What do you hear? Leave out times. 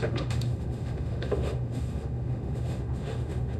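Light knocks, scrapes and scrabbling of a kitten moving about inside a bathroom cabinet drawer.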